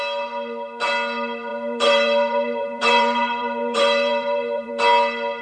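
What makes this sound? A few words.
bell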